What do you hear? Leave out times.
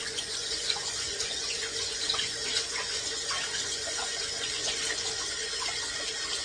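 Water running steadily from a kitchen tap into a sink, with small scattered clicks and knocks of things being handled under the stream.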